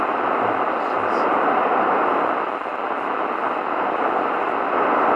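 CB radio receiver hissing with loud, steady static on an open FM channel, the weak distant station too faint to pull out of the noise.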